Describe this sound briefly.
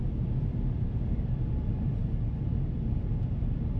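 Steady cabin noise of an Airbus A350-900 in the climb: its Rolls-Royce Trent XWB engines and the airflow over the fuselage, heard from inside the cabin as an even, deep rumble.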